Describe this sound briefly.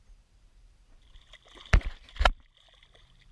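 Small splashes as live pilchards are tossed by hand into the water as chum.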